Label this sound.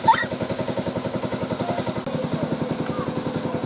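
engine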